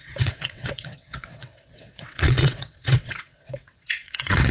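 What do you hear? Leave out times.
Semi-melted ice being bitten and chewed with a medium-soft crunch, in bursts of quick crunching chews separated by short pauses.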